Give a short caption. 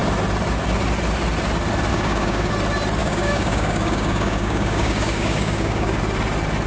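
Wirtgen W1000 asphalt milling machine running close by.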